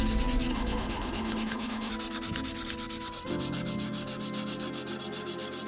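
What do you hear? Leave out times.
Hand-sanding the flat of a Damascus steel chef's knife blade with an abrasive pad: rapid, regular back-and-forth scrubbing strokes of abrasive on steel.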